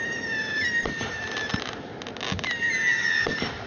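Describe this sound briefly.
Aerial fireworks going off, with many sharp bangs and crackles.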